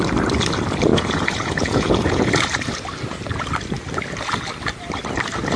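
Shallow river water splashing and lapping as a small dog wades in it, with wind noise on the microphone.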